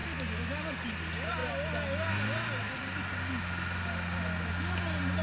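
A 4x4 off-roader's engine running at low, steady revs as it crawls up a steep dirt climb, with a brief rise in revs about halfway through. People talk over it.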